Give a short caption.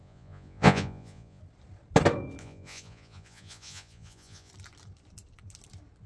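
Metal machine parts, including cast pillow-block bearings and an aluminium wheel, set down one by one on a metal workbench: about a dozen separate knocks and clinks, several with a short metallic ring.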